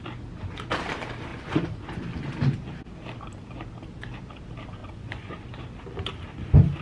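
Chewing and crunching of raw kale salad, with scattered small clicks, and a short low voice sound about six and a half seconds in.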